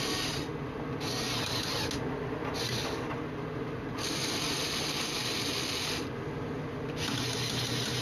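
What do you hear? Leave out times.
LEGO Technic gearbox driven by small electric motors, whirring in several bursts that start and stop. Two of the bursts carry a fast rattle of clicking gears.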